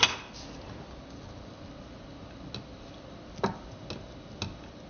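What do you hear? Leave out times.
Chef's knife dicing courgette on a wooden cutting board.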